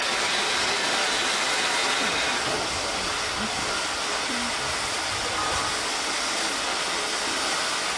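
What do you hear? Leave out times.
A steam locomotive hissing steam in a steady, loud rush.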